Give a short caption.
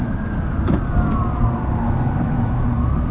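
Car driving on a road: steady low engine and tyre rumble.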